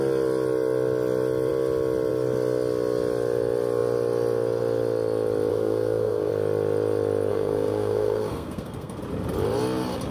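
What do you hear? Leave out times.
Moped engine running while riding.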